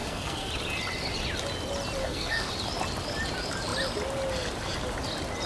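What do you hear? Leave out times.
Steady running water like a stream, with scattered short bird calls over it.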